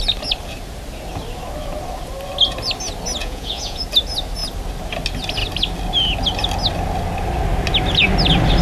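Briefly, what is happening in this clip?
Young chickens peeping.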